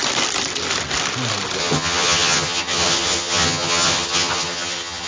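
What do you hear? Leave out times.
Plastic mailer bag and the clear plastic wrap inside it crinkling as they are handled and pulled open.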